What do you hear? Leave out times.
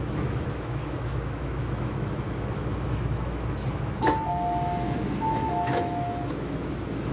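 MTR M-Train car's steady low running rumble and hum as it comes to a stop.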